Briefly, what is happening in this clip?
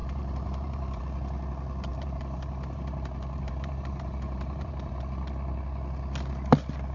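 A running engine's steady low hum.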